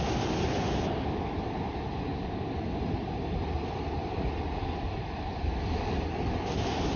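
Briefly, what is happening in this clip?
Sea surf breaking and washing up a sandy beach: a constant low rumble.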